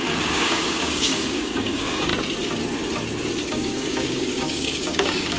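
Dry wheat grains rustling and pouring, a steady hiss.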